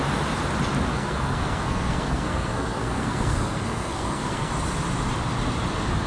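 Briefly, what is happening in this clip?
A steady low engine drone with wind noise on the microphone, unchanging in level.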